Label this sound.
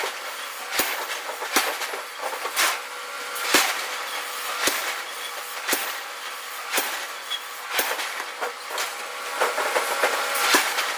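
forging hammer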